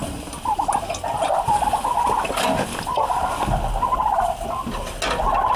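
Domestic turkeys calling softly with wavering, trilling calls. Two sharp knocks come through, one about midway and one near the end.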